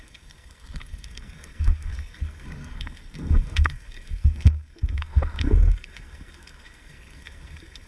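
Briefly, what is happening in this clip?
Muffled underwater sound picked up by a camera in a waterproof housing.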